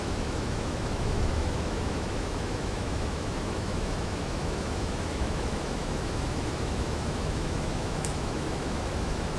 Lithuania, Vyzuonos, under the bridge
distant folliage, some drops of water, silences and car above
Utena, Lithuania